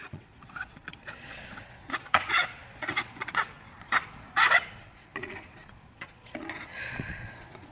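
Stunt scooters on a concrete skatepark bowl: repeated sharp clacks of metal decks and wheels hitting concrete and coping, with a few scrapes. The sound cuts off abruptly near the end.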